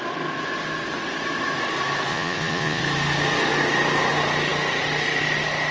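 A steady low engine hum that grows a little stronger about one and a half seconds in, with a thin, steady high-pitched tone running over it.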